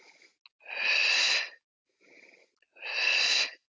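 A person breathing audibly and forcefully through a held yoga side plank, taking counted breaths. There are two strong, hissing exhalations about two seconds apart, each lasting about a second, with soft inhales between them.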